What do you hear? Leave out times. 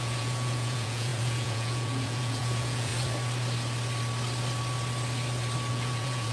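Steady mechanical hum with an even hiss and a faint thin whine, unchanging throughout, like a fan or air-conditioning unit running.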